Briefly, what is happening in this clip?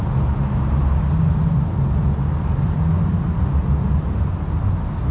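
City street traffic.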